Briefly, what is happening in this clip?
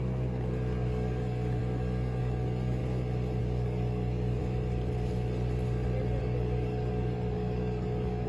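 Motorboat engine running steadily at an even speed.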